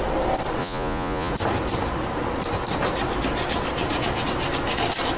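Kitchen knife sawing through a raw potato on a plastic cutting board: a string of short scraping strokes that come quicker, several a second, around the middle.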